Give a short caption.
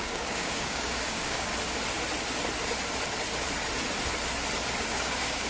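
Small waterfall pouring over a ledge of stacked rocks into a pool: a steady, unbroken rush and splash of falling water.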